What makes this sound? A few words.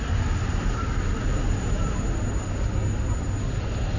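car traffic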